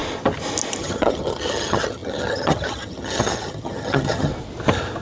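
Footsteps climbing steep wooden stairs: a series of light thuds, about one every second.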